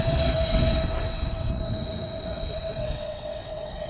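Twin 70 mm electric ducted fans of an RC Boeing 737 MAX model airliner whining steadily at climb power on a go-around after an aborted landing. Wind rumbles on the microphone underneath.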